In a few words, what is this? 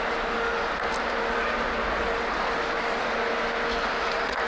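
table tennis ball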